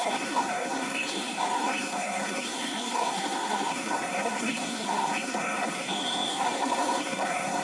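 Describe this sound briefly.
Large-format DIY 3D printer working.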